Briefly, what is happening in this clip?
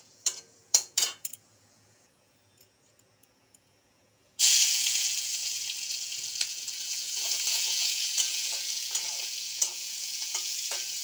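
Hot cooking oil in a pan.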